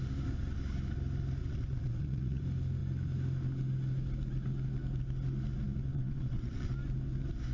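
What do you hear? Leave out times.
Ski boat's inboard engine running at speed while towing a tube, over the rush of wind and water.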